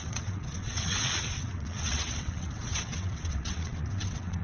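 Dry fallen leaves rustling and crackling as a hand sweeps them aside, loudest about a second in, over a steady low rumble.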